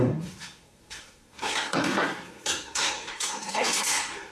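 A sharp knock, then after a short pause about three seconds of irregular clattering and rustling.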